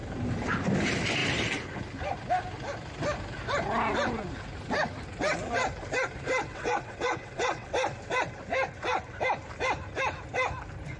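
Dog barking in a quick, even run of short barks, about three a second, starting around five seconds in. A brief noisy burst comes about a second in, and a wavering call shortly before the barking.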